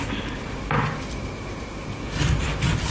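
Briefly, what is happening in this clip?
Chef's knife slicing raw beef thinly on a wooden cutting board. It comes in runs of quick strokes, each cutting through the meat and tapping the board, with short pauses between the runs.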